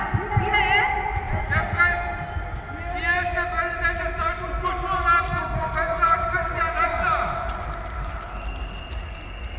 Tiergarten, Berlin, Deutschland - distant sounds from anti TTIP demonstration
distant sounds from the big anti TTIP demonstration, 200000+ people on the streets. heard from a distant place within Tiergarten park.
(Sony PCM D50, Primo EM172)